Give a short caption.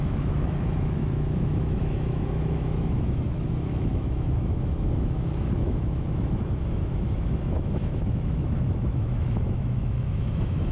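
Motorcycle engine running at a steady speed while riding: a steady low hum under a broad rush of road noise.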